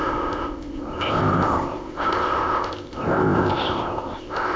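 A person breathing heavily close to the microphone, each breath swelling and fading about once a second, over a steady low hum.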